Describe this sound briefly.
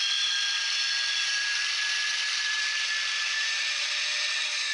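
Sound decoder of a Mehano G2000 H0 model diesel locomotive playing a running diesel engine.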